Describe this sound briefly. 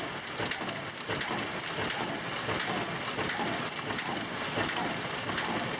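MBO ZSF 66 thread sealing machine running with a steady mechanical hiss and a thin high whine.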